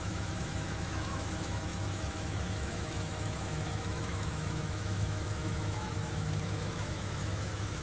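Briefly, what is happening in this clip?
Steady hiss of a lit gas stove burner.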